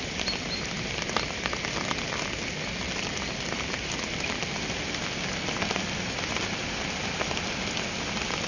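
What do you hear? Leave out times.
Steady rain falling, with many individual drops ticking close by. A few short, faint high chirps come now and then.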